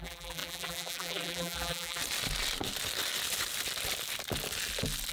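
Plastic shrink-wrap being pulled off a phone's retail box and crumpled: a continuous crinkling dotted with sharp crackles.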